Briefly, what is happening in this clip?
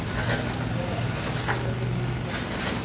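Hands mixing chopped raw cauliflower, onion and green chilli in a steel bowl: faint, irregular rustling with small clicks as the pieces are tossed and fingers brush the bowl, over a low steady hum.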